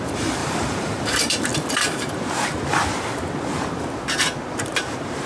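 Dry twigs and carved feather sticks clicking and scraping against the thin metal walls of a Savotta Happy Stove, a small folding wood-burning pocket stove, as they are pushed in. There are a handful of short knocks, the loudest about one and a half seconds in.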